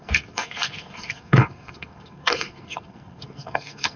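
Trading cards handled and sorted by hand: scattered soft clicks and rustles as cards slide and tap against each other, the loudest about one and a half seconds in.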